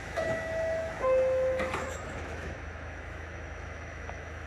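R46 subway car's two-note door chime, falling in pitch, then the doors sliding shut with a knock a moment later. Under it runs a steady low hum from the stopped train.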